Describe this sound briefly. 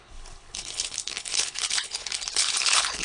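Packaging of a 2014 Bowman Chrome football card box and its packs being torn and crinkled by hand, with a few soft thumps as the packs are handled.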